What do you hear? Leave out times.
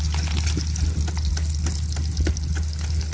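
Wooden pestle pounding chilies in a stone mortar.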